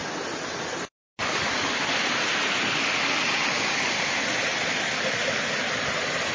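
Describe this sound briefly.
Steady rush of water pouring over a small rocky waterfall into a creek.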